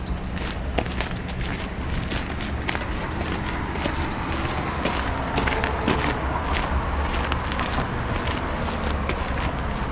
Lago di Poschiavo, Rundwanderung
Lago die Poschiavo, Weg neben Rhätischer Bahn, Weltkulturerbe